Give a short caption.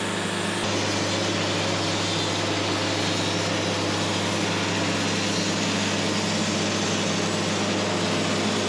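Wood-Mizer LT70 bandsaw sawmill running, its band blade sawing through a sassafras log, with a steady machine hum under the cutting.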